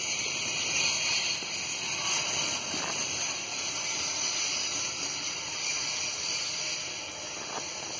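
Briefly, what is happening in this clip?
Freight train wagons rolling past on the track: a steady noise of steel wheels on rails, with a few faint, brief squeals.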